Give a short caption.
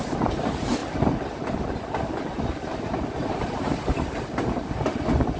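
Narrow-gauge passenger train rolling along the track: a steady rumble with irregular clicking and knocking of the wheels on the rails, heard from an open car platform.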